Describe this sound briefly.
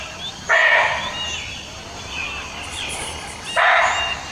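A deer calling.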